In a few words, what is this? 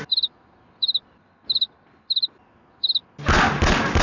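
gunfire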